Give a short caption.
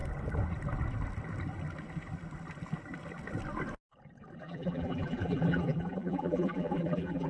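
Scuba diver breathing through a regulator underwater: a short hiss on each inhale.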